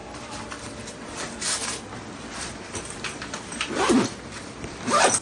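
Backpack zipper pulled shut in two strokes, each a rising rasp, the second the louder, after soft rustling of folded T-shirts being handled.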